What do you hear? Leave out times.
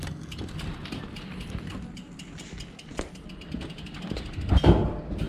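A bicycle being wheeled along by hand and a wooden door opened: scattered clicks and knocks.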